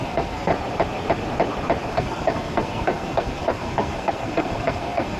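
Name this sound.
ticking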